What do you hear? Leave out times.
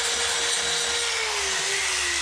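Die grinder with a burr porting a cylinder head: a steady high whine of the motor under the rasping of the burr cutting metal.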